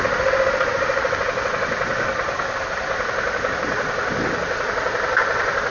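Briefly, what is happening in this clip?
Motorcycle engine running while riding a dirt road.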